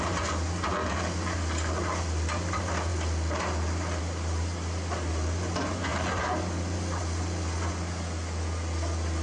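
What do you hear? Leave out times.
Komatsu PC210-10 hydraulic excavator's diesel engine running steadily with a deep hum, while its bucket digs through rocky soil, with irregular knocks and clatter of stones throughout.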